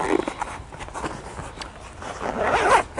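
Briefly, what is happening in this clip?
Velcro-backed fabric pouches of a tool roll being pulled loose.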